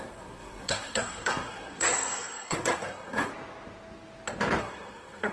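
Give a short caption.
Repeated hammer blows on the steel yoke of a driveshaft held in a vise, knocking the bearing cups out of a worn universal joint.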